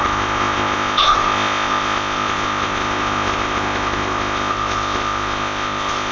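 Steady electrical mains hum in the recording. Two quick computer-mouse clicks come about a second in.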